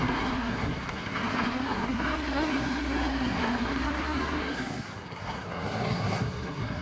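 A competition trial truck's engine working under load as the truck crawls through a muddy ditch. The revs rise and fall and then ease off about four and a half seconds in.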